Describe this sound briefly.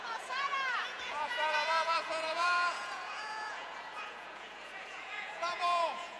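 People shouting encouragement in a sports hall.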